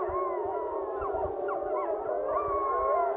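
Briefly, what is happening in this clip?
A pack of gray wolves howling together in chorus. Many voices overlap: one low howl is held steady throughout, while others slide quickly up and down in pitch over it.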